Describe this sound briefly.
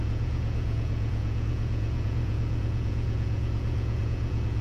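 1958 Dodge Coronet Lancer's V8 engine running at idle with an even exhaust pulse.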